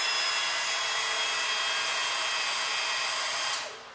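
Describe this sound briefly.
Hydraulic pump running steadily, pressurising a hydraulic cylinder under load test in a press.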